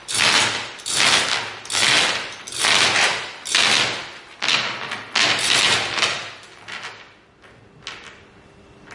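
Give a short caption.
Manual chain hoist being hauled to lift a fibreglass moulding.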